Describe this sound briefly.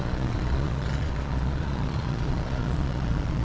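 Street traffic noise with a constant low rumble.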